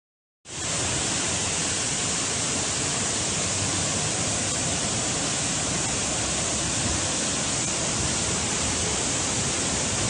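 Loud, steady rush of a floodwater torrent pouring down a channel, a hissing roar of fast water that starts suddenly under a second in.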